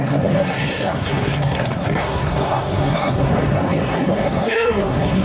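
Busy street background of indistinct voices and traffic, with one short vehicle horn toot near the end.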